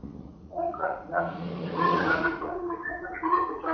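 A listener's voice speaking faintly over a telephone line during a phone-in, in short broken phrases, with a breathy swell of noise about halfway through.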